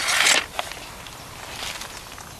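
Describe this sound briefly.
Tape measure being pulled out and let back several times, the blade rattling as it slides.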